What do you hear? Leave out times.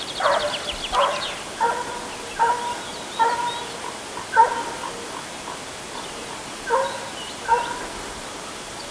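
Distant hunting hounds baying on a hare's scent trail.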